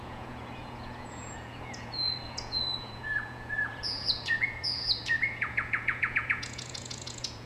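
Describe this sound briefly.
A songbird singing a continual string of short, varied phrases.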